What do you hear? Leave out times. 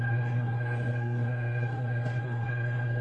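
Engine-oil dipstick being handled and wiped with a shop rag: scattered light clicks and scrapes. Underneath is a loud, steady hum with a high whine.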